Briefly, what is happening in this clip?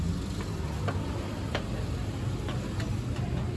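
Slow-moving street traffic: a steady low rumble of car, minibus and motorcycle engines, with a few scattered light clicks over it.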